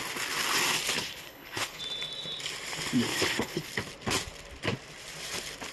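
Clothing and plastic packaging rustling and crinkling as a boy's suit jacket is lifted and laid flat, with a string of sharp little snaps and taps in the middle.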